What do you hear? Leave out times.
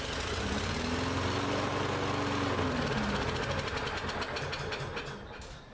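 Four-stroke Lawn-Boy push-mower engine, pull-started on a shot of starting fluid in the air intake.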